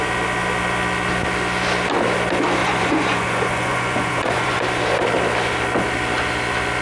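A cat crunching pieces of broccoli: about seven sharp, irregular crunches from about one and a half to five and a half seconds in, over a steady electrical hum.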